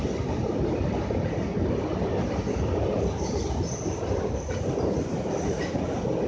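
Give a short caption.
Freight cars rolling steadily across a steel girder railway bridge: a continuous heavy rumble of wheels on rail.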